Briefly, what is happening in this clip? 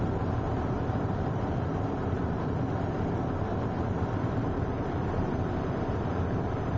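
Steady cabin noise inside a Cessna Citation Mustang business jet descending in flight: the rush of airflow and the hum of its twin Pratt & Whitney Canada PW615F turbofans, with one steady tone running through it.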